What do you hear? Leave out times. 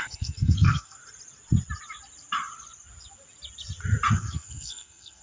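Birds chirping and calling over a steady high insect drone in open farmland.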